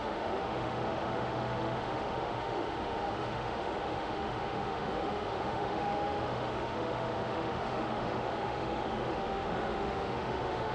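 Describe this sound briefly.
Cummins ISL9 inline-six turbodiesel and Allison six-speed automatic of a 2011 New Flyer Xcelsior XD40 bus, heard from inside the cabin as the bus drives along. It is a loud, steady engine drone with a higher whine over it and road noise.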